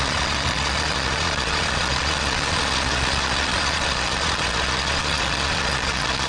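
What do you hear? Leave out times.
Class 158 diesel multiple unit idling at a standstill, its underfloor diesel engines running in a steady low drone.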